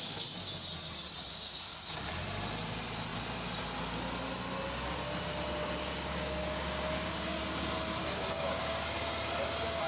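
Massey Ferguson 385 tractor's diesel engine running under load, hauling a loaded trolley over loose dirt, with a steady low drone. The sound changes abruptly about one and a half seconds in.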